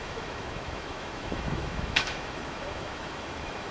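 Steady outdoor background hiss with a faint low rumble, and one sharp click about two seconds in.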